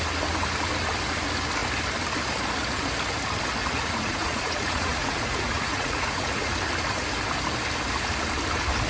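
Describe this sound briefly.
Small landscaped rock waterfall spilling into a garden pond: a steady, even rush and splash of falling water.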